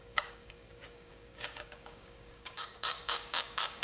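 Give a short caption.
Sharp metallic clicks from hands working a throttle cable's metal fittings: a single click, a couple more.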